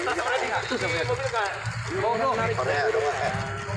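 People talking in the background, the words indistinct, over a low steady rumble.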